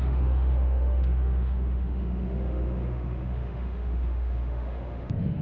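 Airplane flying overhead, a loud steady low drone that drops away about five seconds in.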